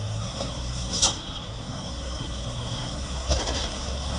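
Loaded Mitsubishi Fuso truck's diesel engine running low and steady as it creeps down a steep grade, with two short hisses about a second in and again about three and a half seconds in.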